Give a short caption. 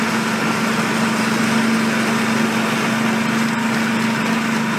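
Miniature railway locomotive hauling a works train, its motor running steadily with an even hum that holds the same pitch throughout.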